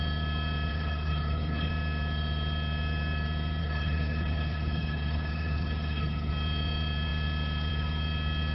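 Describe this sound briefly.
Steady electrical hum on the broadcast audio, with a few faint steady high whines over it.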